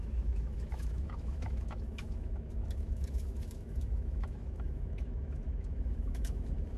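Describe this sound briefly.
Toyota Hilux driving along a rough dirt track, heard from inside the cab: a steady low engine and tyre rumble with frequent knocks and rattles from the bumps.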